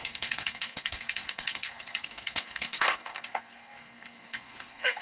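Rapid, irregular clicking and tapping as fingers crumble a thick brown-sugar streusel topping over a metal muffin tin, with the sharpest tap about two and a half seconds in. A brief wavering whine comes near the end.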